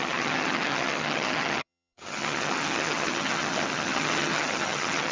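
Fast-flowing stream rushing, a steady noise of water. It cuts out to silence for a moment about one and a half seconds in.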